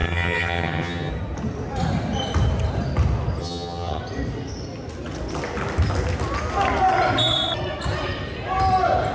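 A basketball bouncing on a hardwood gym floor during live play, mixed with shouting voices that echo in the large gym.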